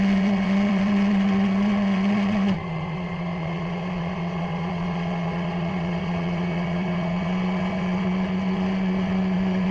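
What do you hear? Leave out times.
Skip Barber race car's 2.0-litre SOHC engine under full throttle, heard onboard, accelerating hard.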